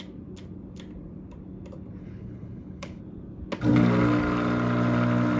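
Nescafé Dolce Gusto capsule coffee machine: a few light clicks as its control dial is turned and pressed, then about three and a half seconds in its pump starts with a sudden, steady buzzing hum as it begins brewing into the mug.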